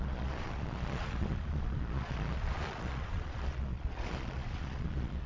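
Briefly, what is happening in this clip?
Wind buffeting the microphone with a heavy low rumble, over the rush and splash of water along the hull of a sailboat under way under sail.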